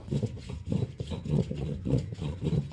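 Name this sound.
grinding stone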